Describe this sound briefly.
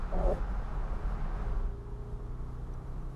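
Mercedes-Benz S-Class Cabriolet driving with the top down: steady road and wind noise over a deep rumble.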